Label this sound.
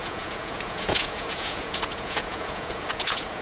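knocks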